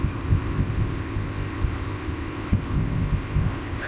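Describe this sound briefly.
Outboard motor of a small open fibreglass fishing boat running at a steady cruising speed, with a steady engine hum and wind buffeting the microphone.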